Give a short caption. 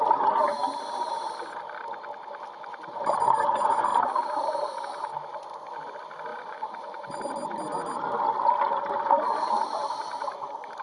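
Scuba regulator breathing heard underwater.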